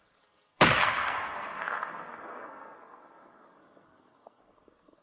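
A single gunshot about half a second in, followed by a long rolling echo that fades over about three seconds.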